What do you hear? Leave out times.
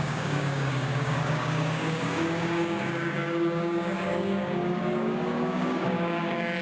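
Cars lapping a road-racing circuit, several engines running hard and overlapping as they accelerate and shift through the corners.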